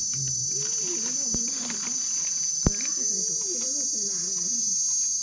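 Steady, high-pitched drone of a forest insect chorus, with a few sharp clicks and snaps over it.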